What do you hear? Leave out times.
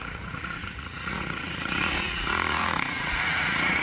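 Motocross dirt bike engine, heard up close, revving hard and easing off over and over as the bike accelerates down straights and backs off for corners and jumps.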